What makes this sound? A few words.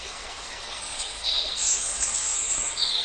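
bird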